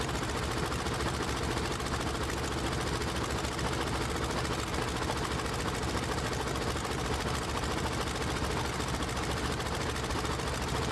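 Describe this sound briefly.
Radial aircraft engine running on a test stand with its propeller turning, a fast, steady firing beat.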